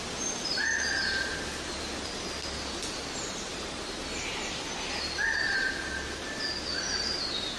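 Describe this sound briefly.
Birds calling over a steady background hiss of a nature-sound recording.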